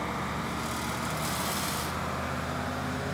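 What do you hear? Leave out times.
1971 Massey Ferguson 1500 4WD tractor's Caterpillar 1160 V8 diesel engine running as the tractor drives around. It fades as the tractor moves away.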